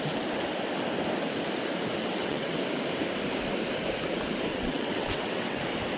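Mountain stream rushing steadily over a shallow rocky riffle.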